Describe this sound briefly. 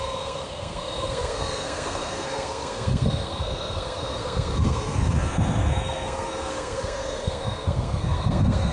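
Handheld electric paint sprayer running steadily, a constant motor whine over the hiss of the spray as it lays Plasti Dip on a car body.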